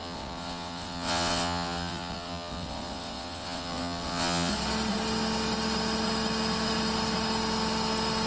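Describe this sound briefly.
John Deere 644D wheel loader's diesel engine running.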